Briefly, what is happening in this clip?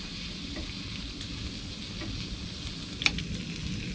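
Food with tagliatelle frying in a pan on a Trangia spirit stove, sizzling steadily.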